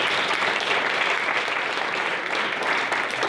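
Audience applauding, a dense steady patter of many people clapping, cut off abruptly at the end.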